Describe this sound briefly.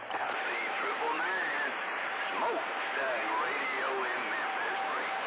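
CB radio receiving distant skip: faint, garbled voices through heavy static.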